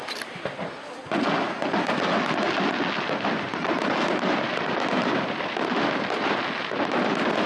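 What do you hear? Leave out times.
Fireworks display: scattered pops and bangs of launches and shell bursts.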